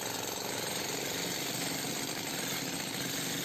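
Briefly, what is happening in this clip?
Handheld demolition hammer breaking up a reinforced concrete slab: continuous, rapid, loud hammering of the chisel into the concrete.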